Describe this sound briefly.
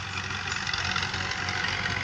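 Fiat 640 tractor's diesel engine running under load as it pulls a cultivator through the field, growing steadily louder as it approaches.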